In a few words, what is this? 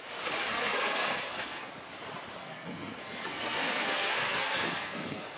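rushing noise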